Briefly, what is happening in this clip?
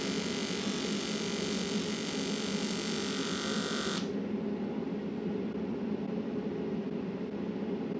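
Electric welding arc sizzling and crackling steadily as a bead is laid.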